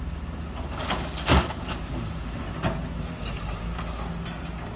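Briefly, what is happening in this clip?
Diesel engines of Sumitomo SH210 hydraulic excavators running steadily while they dig and load a dump truck, with clatter and knocks of rock and laterite soil scraping and dropping.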